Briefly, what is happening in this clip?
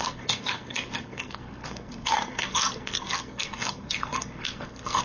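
Close-miked biting and chewing of very crisp, small-cut Norang Tongdak fried chicken.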